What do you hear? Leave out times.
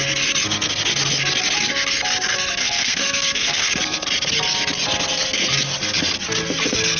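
Ohuhu paint marker's tip rubbing steadily across paper, filling in a large area of colour.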